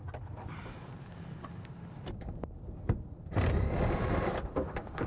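Cordless impact driver hammering on a propeller-shaft coupling bolt in a burst of about a second past the middle, loosening it as the drive train is taken out. Scattered clicks and knocks of tools on metal come before and after.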